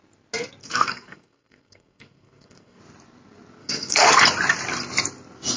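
Water poured from a glass bowl into a pan of sugar, splashing in short gushes. The longest and loudest pour comes about three and a half seconds in, with brief ones about half a second in and near the end.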